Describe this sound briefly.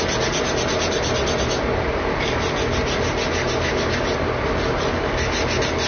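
Hand nail file rasping back and forth across a fingernail, in spells of quick scratchy strokes with a few longer runs of filing.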